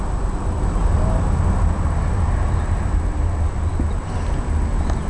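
Wind buffeting the microphone: a steady low rumble throughout, with a few faint clicks near the end.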